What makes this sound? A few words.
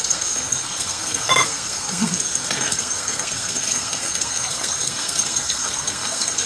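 utensils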